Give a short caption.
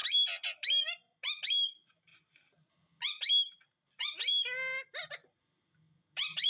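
Rose-ringed (Indian ringneck) parakeets calling in sharp, high squawks and chattering notes, in about six bursts with short pauses between them.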